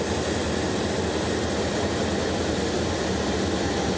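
Steady jet engine and rushing airflow noise of an aircraft in level flight, recorded on board the chase plane.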